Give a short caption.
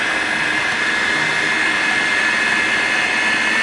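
Electric food processor motor running at speed with a steady high whine, grinding chicken mince with green masala into a fine paste.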